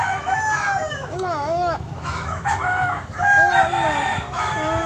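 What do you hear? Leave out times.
Several roosters crowing one after another, their long calls overlapping.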